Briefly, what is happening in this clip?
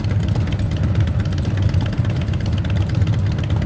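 Motorcycle engines running as bikes ride past, with one engine note climbing as it accelerates.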